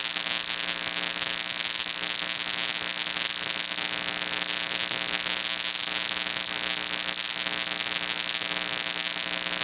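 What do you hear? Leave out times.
Steady electrical hum with a strong hiss on top, unchanging throughout: audio line noise with no other sound.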